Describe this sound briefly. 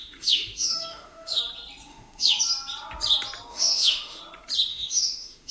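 Birds chirping.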